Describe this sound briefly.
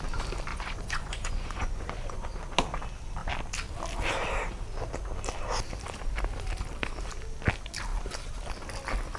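Close-up eating sounds of rice and curry eaten by hand: wet chewing and mouth smacks, with many small sharp clicks, and fingers working the rice on a steel plate.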